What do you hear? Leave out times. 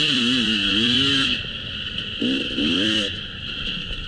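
Dirt bike engines revving hard and falling back again and again.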